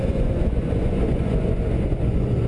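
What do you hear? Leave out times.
Snowmobile engine running under way, heard from the rider's seat, its pitch following the throttle.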